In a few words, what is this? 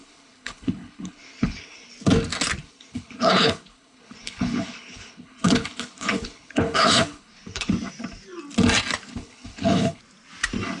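knife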